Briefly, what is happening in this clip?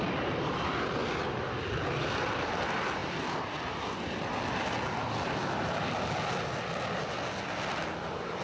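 Loud, steady jet noise from an F-35B Lightning II hovering in vertical-lift mode on its F135 engine and shaft-driven lift fan. The noise swells and eases slightly as the jet holds its hover.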